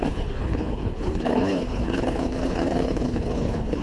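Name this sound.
motorcycle engine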